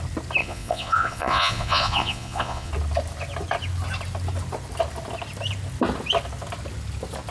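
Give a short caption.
A flock of Muscovy ducks feeding, heard as faint scattered short calls and clicks.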